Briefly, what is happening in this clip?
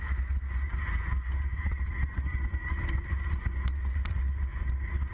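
Mountain bike descending a rough dirt singletrack: a loud, steady rumble of wind buffeting the microphone, mixed with the rattle of the bike and its tyres over the bumpy trail.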